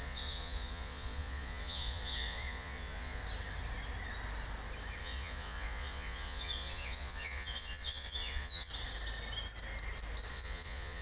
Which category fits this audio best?
Soundscapes > Nature